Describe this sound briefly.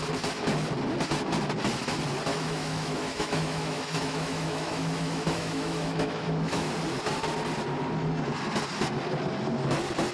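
Monster truck's supercharged big-block V8 running hard under throttle, revved up and down again and again.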